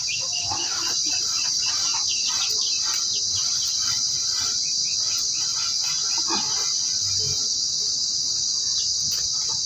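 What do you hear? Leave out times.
A steady, high-pitched insect chorus, with scattered light clicks and knocks of bamboo sticks being handled and fitted together.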